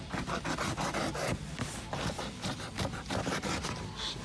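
Irregular scratchy rubbing and scraping of cardboard shipping packaging being handled close up, over a low steady hum.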